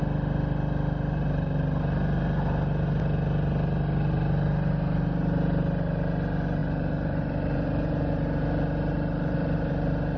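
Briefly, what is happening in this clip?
Kohler diesel engine of a Towerlight VB-9 lighting-tower generator running steadily at constant speed, with a steady hum.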